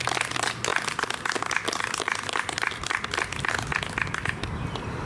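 A small group of people clapping at the end of a talk, with separate claps easy to pick out, dying away near the end.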